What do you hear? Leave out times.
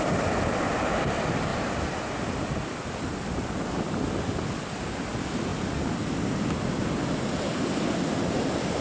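Ocean surf breaking on the beach and the rocks at the foot of a harbour jetty.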